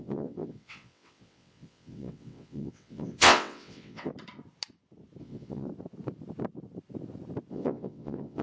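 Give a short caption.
Sig Sauer 516 gas-piston rifle in 5.56 firing four single shots in slow aimed fire, each a sharp, very loud crack with a short ringing tail.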